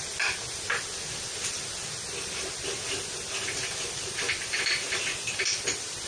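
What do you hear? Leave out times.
Scattered light metallic clicks and ticks of a hex key turning bolts in the metal end plate of a milling-machine table, in two clusters, over a faint steady hum.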